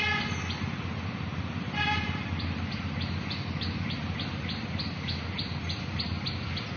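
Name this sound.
horn, bird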